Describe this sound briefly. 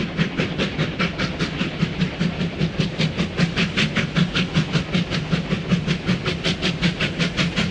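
Two R class Hudson steam locomotives working hard as they approach, their exhaust beats fast and even and growing steadily louder.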